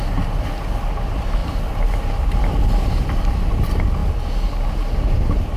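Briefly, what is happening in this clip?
Wind buffeting a bike-mounted camera's microphone as a fat-tire bike rides across sand.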